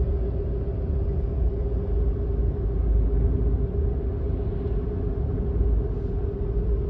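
Engine and road noise inside a moving car's cabin: a steady low rumble with a constant drone over it.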